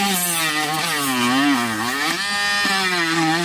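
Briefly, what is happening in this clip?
Dremel rotary tool with a sanding drum whining as it grinds high spots off cured epoxy resin. Its pitch sags each time the drum is pressed into the resin and rises again as it eases off.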